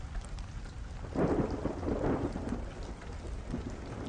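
Steady rain ambience, with a roll of thunder swelling about one and a half seconds in and dying away by about three seconds.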